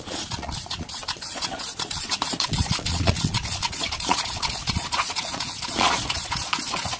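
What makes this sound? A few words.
dog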